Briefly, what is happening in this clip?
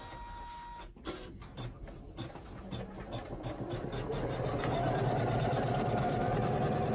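Janome 550E embroidery machine starting to stitch out lettering on a hooped sweater.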